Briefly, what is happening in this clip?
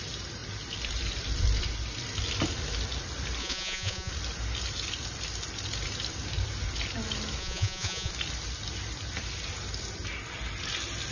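Kitchen faucet running steadily into a sink, the stream splashing over a stainless-steel mesh grill splatter shield as it is rinsed of soap.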